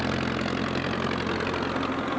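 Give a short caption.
MTZ-82 tractors' four-cylinder diesel engines running. After about a third, one tractor towing a trailer comes closer, its steady engine note growing louder.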